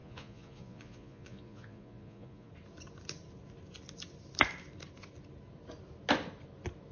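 A trading card being slid into a rigid plastic toploader and handled, with faint scraping and a few sharp plastic clicks and taps, the loudest a little under four and a half seconds in.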